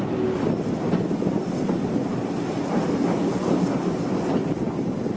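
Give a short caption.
Heritage railway carriage rolling over the rails, its wheels clattering and the carriage rumbling as the train slows into a station.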